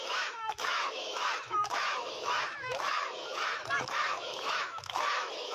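A crowd of young children shouting and cheering together in a steady chant, about two shouts a second.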